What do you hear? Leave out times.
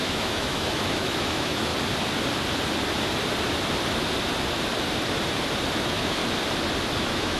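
Waterfall pouring, a loud, steady, even rush of falling water that cuts in and out suddenly.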